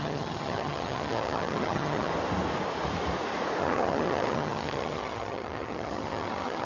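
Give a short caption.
Sea surf breaking on the shore.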